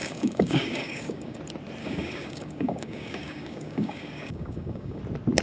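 Water lapping against the hull of a fishing kayak, with wind on the microphone and a few light knocks from handling gear, the loudest near the end.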